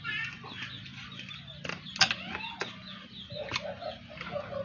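Background bird calls with clucking, with a few sharp clicks between them over a steady low hum.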